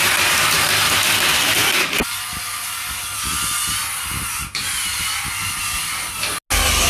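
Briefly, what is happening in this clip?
Motorised LEGO Technic robots running: small electric motors whirring while plastic gears, legs and wheels click and rattle over a wooden floor.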